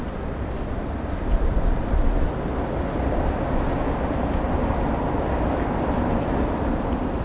Berlin: Vermessungspunkt Maybachufer / Bürknerstraße - Klangvermessung Kreuzkölln ::: 19.02.2011 ::: 03:44
Berlin, Germany, 19 February 2011